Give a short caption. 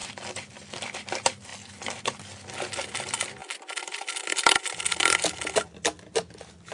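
Slime being played with by hand: separate sharp pops and squelches as glittery slime is pressed through a wire mesh.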